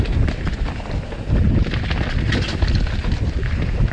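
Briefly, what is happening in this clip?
Wind buffeting an action camera's microphone on a mountain bike riding downhill on a dirt trail, with a steady rush of tyres on dirt and leaves. Frequent quick clicks and knocks run through it as the bike clatters over bumps and roots.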